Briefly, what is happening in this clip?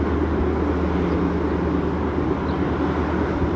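Diesel-electric freight locomotive engine running with a steady low rumble.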